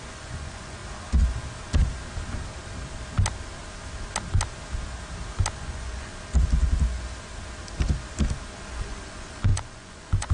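Computer mouse and keyboard clicking: about a dozen sharp, irregularly spaced clicks and key presses over a faint hiss, as a number in a form field is deleted and retyped.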